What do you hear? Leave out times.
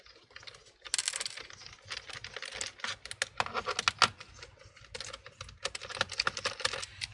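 Runs of rapid small clicks and taps from a precision Phillips screwdriver working the screws out of a laptop's plastic bottom cover, with brief pauses between screws.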